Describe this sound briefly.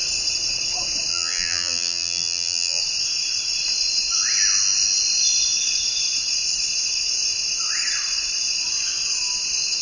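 Rainforest-style soundscape: a steady high-pitched insect drone.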